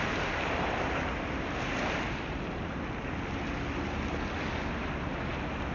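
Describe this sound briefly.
Steady wind and water noise, with waves washing in a few times.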